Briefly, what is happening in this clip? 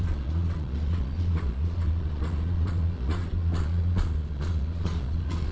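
Freight train's tank cars and covered hoppers rolling past close by.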